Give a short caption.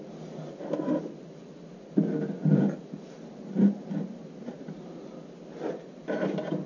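Wooden sand-casting flask and its wooden pattern pieces being handled: a series of irregular knocks and scrapes of wood on wood and packed sand, over a steady background hum.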